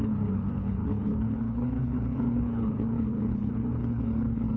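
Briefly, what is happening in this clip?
Electric motors and propellers of an 800-size six-rotor hexacopter running in flight, heard from its onboard camera.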